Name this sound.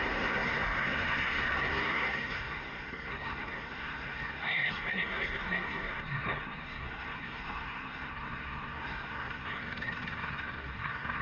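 crowd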